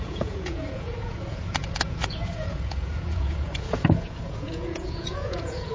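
Small plastic clicks and taps as a two-pin mains plug is handled and opened up, with one louder knock about three and a half seconds in. Faint low gliding bird calls are heard in the background.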